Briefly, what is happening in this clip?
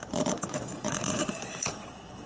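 Scattered small handling sounds over quiet room tone: a few sharp clicks.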